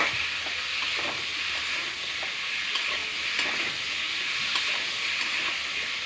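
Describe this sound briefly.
Chopped cucumber, green beans and potato sizzling in hot oil in a steel kadhai while a steel spatula stirs them, scraping and clinking against the pan.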